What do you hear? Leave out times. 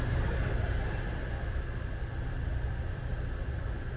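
Steady machine hum with a constant high whine over it.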